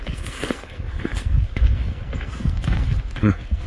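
A hiker's footsteps on a dirt trail, in an uneven walking rhythm on an uphill climb, with low bumps from the handheld phone. A brief voiced breath or grunt comes about three and a half seconds in.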